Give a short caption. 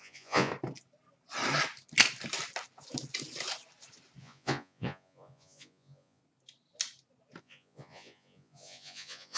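A sealed hockey card box being unwrapped and opened by hand: irregular bursts of tearing and crinkling plastic wrap, and cardboard being scraped and handled. Now and then a sharper knock comes as a metal tin is handled.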